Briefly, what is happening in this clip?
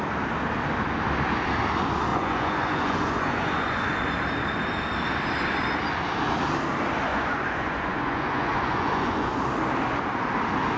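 Road traffic: cars passing one after another on a multi-lane road, a steady rush of tyres and engines, with engine tones bending as vehicles go by.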